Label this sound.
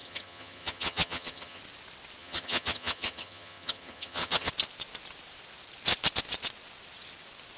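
chair cane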